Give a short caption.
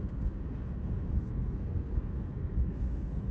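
Steady low road rumble inside a moving car's cabin, from tyres and engine at cruising speed.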